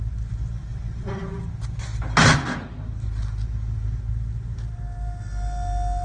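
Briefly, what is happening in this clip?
A steel tuck-away truck liftgate being unfolded.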